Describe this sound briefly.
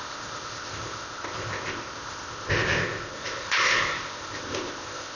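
Sneakers and an insole being handled and set down.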